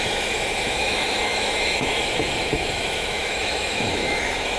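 Steady hiss of background noise, with a few faint light clicks about two seconds in.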